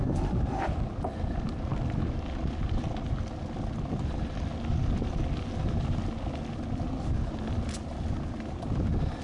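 Wind rushing over the microphone and the rumble of mountain-bike tyres rolling over a dirt trail, with a few sharp clicks and rattles from the bike.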